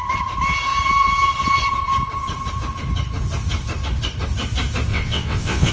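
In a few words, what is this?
steam locomotive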